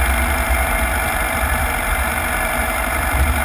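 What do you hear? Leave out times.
Ski-equipped Piper Cub's air-cooled piston engine and propeller running steadily at low power as the plane taxis over snow.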